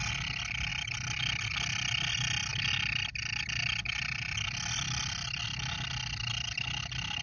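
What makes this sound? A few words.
kingfisher chicks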